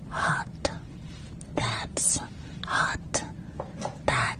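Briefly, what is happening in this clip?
A woman whispering close into a microphone in short, breathy phrases, with small clicks between them.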